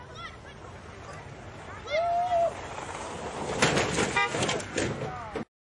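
A car skidding on a snowy street. Shouts and a held horn-like tone come about two seconds in, then a second and a half of loud crunching and clattering as the sliding car strikes the parked cars, which cuts off abruptly.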